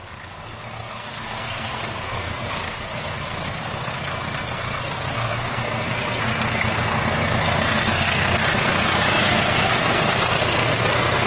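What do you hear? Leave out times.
Diesel-electric locomotive hauling a passenger train on approach.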